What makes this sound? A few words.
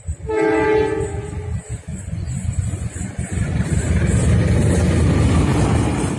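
train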